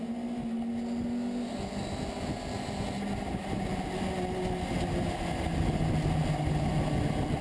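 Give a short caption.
Racing pickup truck's engine heard from inside the cab, running hard under acceleration, its pitch climbing and dropping back again and again with gear changes and braking.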